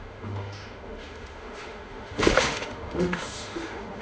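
A man's voice during an armwrestling pull: a sharp, loud burst of breath about two and a half seconds in, followed by a few short voiced sounds.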